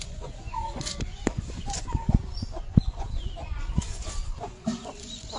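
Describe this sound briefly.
Domestic hens clucking on and off throughout.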